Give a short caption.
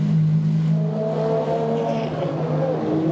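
Ferrari FXX V12 engines idling with a steady, deep note.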